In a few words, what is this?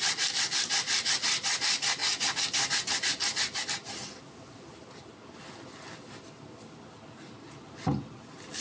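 sandpaper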